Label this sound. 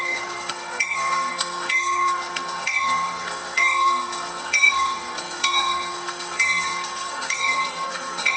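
train bell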